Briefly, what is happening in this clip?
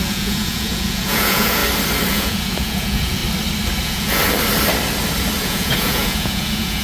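A standing LMS Black Five steam locomotive hissing steam over a steady low rumble.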